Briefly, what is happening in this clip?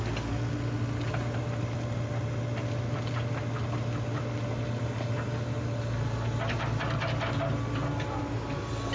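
An engine running steadily.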